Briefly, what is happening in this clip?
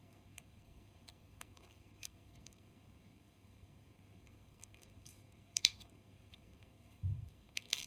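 Origami paper being folded and creased by hand.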